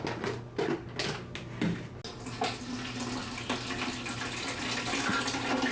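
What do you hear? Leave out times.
Some clatter.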